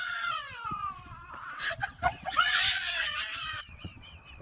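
High-pitched crying: a long wail that falls away, then a harsher shrieking cry about two and a half seconds in, tailing off into short squeaky sobs near the end.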